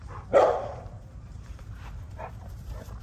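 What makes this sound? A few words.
dog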